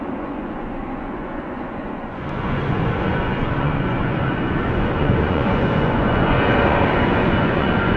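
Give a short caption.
Jet airliner engines.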